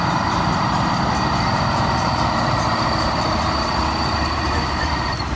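Budd Rail Diesel Car passing close by: its underfloor diesel engine running and its steel wheels rolling over the rails in a steady rumble. A thin high squeal rides over it and stops about five seconds in.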